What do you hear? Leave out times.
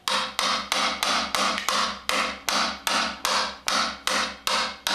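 A chisel paring curled shavings from a hackberry bow stave.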